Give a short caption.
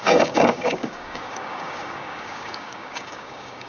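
A few knocks and metallic clinks as a rear coil-spring strut assembly is handled and pushed up into the wheel well.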